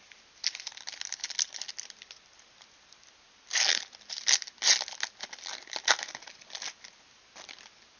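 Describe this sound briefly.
Foil wrapper of a trading-card pack being torn open and crinkled by hand.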